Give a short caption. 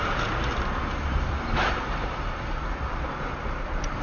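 Steady engine and tyre noise of a moving car.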